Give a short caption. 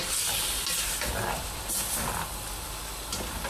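A wooden spoon stirring chicken and vegetables frying in a stainless-steel pan: a steady sizzle with scattered knocks and scrapes of the spoon against the pan.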